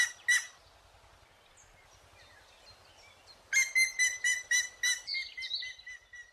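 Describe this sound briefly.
Woodpecker calling: a quick run of about six sharp, evenly spaced notes.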